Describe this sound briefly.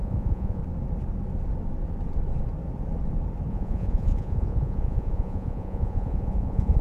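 Inside a moving car, the engine and tyres make a steady low rumble on the road, with a couple of brief louder bumps.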